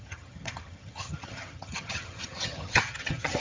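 Pages of a large paperback picture book being handled and turned: soft paper rustles and taps, with a louder rustle as a page turns about two and a half seconds in.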